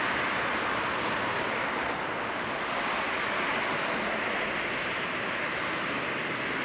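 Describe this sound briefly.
Steady rushing noise of riding a bicycle along a street-side cycle path.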